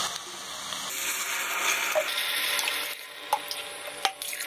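Water poured into a hot pressure cooker over sautéed spinach and toor dal, hissing and sizzling as it hits the hot pan. The hiss fades after about three seconds, followed by a few light clicks.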